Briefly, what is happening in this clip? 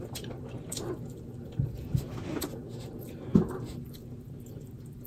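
A person eating close to the microphone: chewing, with scattered small clicks of a metal spoon and fork against a plate and plastic food tubs, over a low steady hum.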